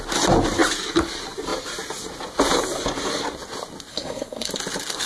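Cardboard box being opened by hand: scattered knocks and scrapes as the sleeve and lid are handled, a few sharper taps in the first second and a half, and a denser rustle of the packing wrap toward the end.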